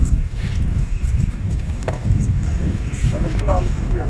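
Low, steady rumble of wind and water around a small open boat at sea, with a single short click about two seconds in and a faint voice near the end.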